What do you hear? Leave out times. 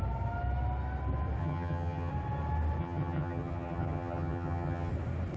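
Tatra KT4D tram heard from inside while running.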